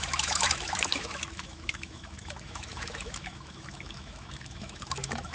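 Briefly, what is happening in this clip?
River water lapping and splashing against shoreline rocks, with irregular louder splashes.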